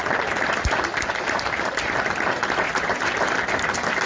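Audience applauding: many hands clapping at once, dense and steady.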